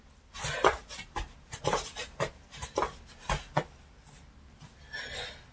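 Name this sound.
footsteps on mat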